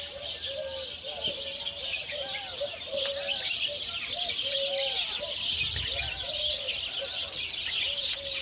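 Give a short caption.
Many birds chirping in a dense, unbroken chorus, with a lower wavering call running underneath.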